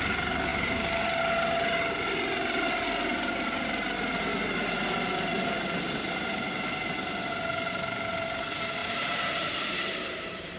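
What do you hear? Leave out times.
Medical helicopter taking off and climbing away, its turbine engine and rotor at full power: loud rotor noise with a steady high whine.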